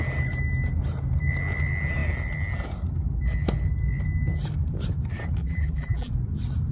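Traxxas TRX-4M mini crawler's small electric motor and geared drivetrain whining in on-off spurts as it crawls over rock, with scattered clicks and scrapes of the tyres and chassis on stone.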